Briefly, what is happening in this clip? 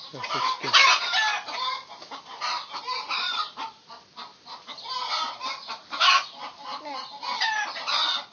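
Chickens clucking, a steady run of short, irregular calls.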